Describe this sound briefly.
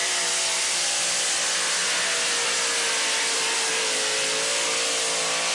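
Modified mini pulling tractor's engine running flat out under load as it drags the weight-transfer sled down the track.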